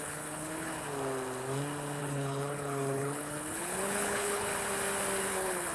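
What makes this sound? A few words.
RC plane motor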